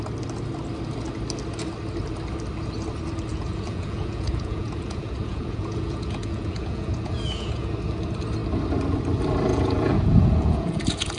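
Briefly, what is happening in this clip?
A small boat's motor running steadily at low, no-wake speed, an even hum.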